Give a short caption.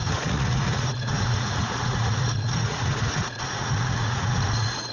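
Metal lathe running and cutting a disc held in its chuck: a steady motor hum with cutting hiss and a thin high squeal from the tool.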